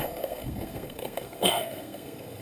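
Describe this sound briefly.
A man breathing hard.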